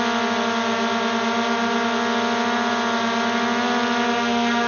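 DJI Air 2S quadcopter hovering, its four propellers giving a steady multi-toned whine that holds level in pitch.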